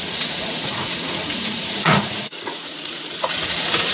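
Cauliflower, broccoli and onion sizzling gently in a non-stick frying pan over low-to-medium heat, with one sharp knock about two seconds in. Toward the end a wooden spoon stirs through the vegetables and the sizzle grows louder.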